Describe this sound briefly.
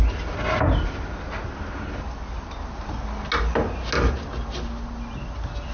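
A handful of light knocks and taps from a plywood cabinet door being laid down and a metal rule and pencil being handled on it while it is marked out, with quiet between them.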